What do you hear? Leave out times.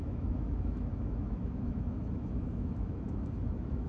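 Steady engine and road noise from a truck towing a car-hauler trailer, heard from inside the cab, with a constant low drone.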